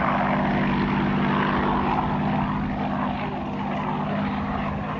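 Piston engine and propeller of a Second World War fighter flying a display pass, running steadily. The engine note holds steady, while the sound above it wavers and phases as the aircraft moves through the sky.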